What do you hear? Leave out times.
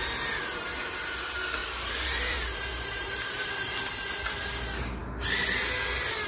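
Eachine E010 micro quadcopter hovering, its brushed motors and small propellers giving a high whine that wavers up and down in pitch as the throttle keeps correcting.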